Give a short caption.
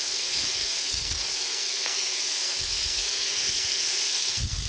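Raw ground-beef burger patties sizzling in a hot nonstick skillet.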